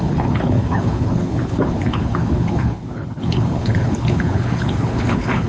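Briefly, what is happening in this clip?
Two miniature schnauzers play-wrestling: scattered small clicks and scuffles of mouths snapping and mouthing at each other and paws on a rug.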